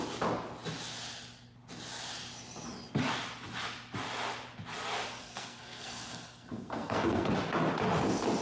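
Small clicks, knocks and scrapes of plastic sand toys being handled at a tabletop sensory bin, scattered at first and turning into a busier clatter about six and a half seconds in.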